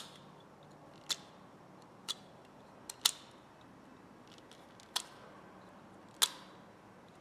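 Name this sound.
hand tool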